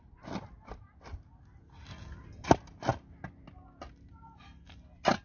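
About six sharp, irregular knocks, like a tool striking a hard material. The loudest come near the middle and about five seconds in.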